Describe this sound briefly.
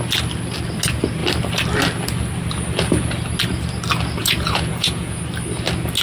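Close-up eating of crab: shell cracking and crunching between the teeth and fingers, with chewing and frequent sharp cracks.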